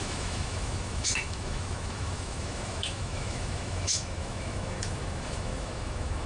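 Scattered wet mouth clicks and lip smacks from people chewing jelly beans, about six sharp ticks spread over a few seconds, over a steady low rumble.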